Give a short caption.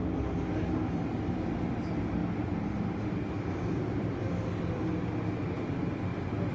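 MTR Island Line M-Train heard from inside the car while running in a tunnel: a steady rumble of wheels on rail.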